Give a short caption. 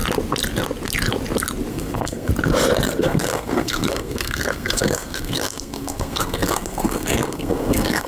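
Close-miked crunching and chewing of raw crab marinated in spicy red sauce, its soft shell cracking between the teeth in many quick crackles.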